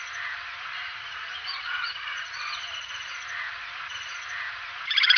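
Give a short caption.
Little grebes calling: scattered short high notes and thin fast trills.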